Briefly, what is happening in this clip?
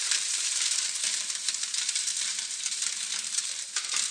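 Coarse soil sample of gravel and sand being poured from a tray into a stack of steel test sieves: a dense, continuous rattle and hiss of grains hitting the wire mesh and metal rims.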